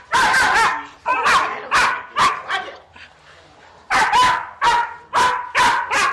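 Young dog barking in quick, loud runs of sharp barks, about ten in all, with a short pause a little past the middle: barking in drive at a tug while held back on a harness and leash.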